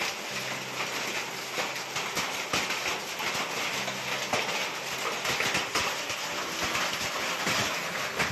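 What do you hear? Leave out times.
Heavy hail pelting down, a dense, continuous clatter of hailstones striking hard surfaces.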